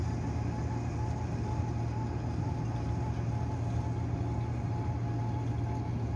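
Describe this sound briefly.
Wirtgen W 100 H cold milling machine at work: its diesel engine runs steadily under load while the milling drum cuts up the asphalt road surface and the conveyor carries the millings away.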